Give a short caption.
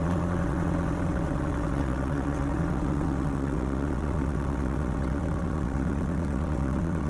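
A few faint clicks.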